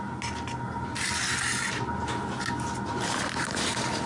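Thin plastic bag rustling and crinkling as hands handle it, in two bursts, with a few light clicks in between.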